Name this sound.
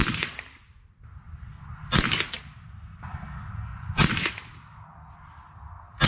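rifle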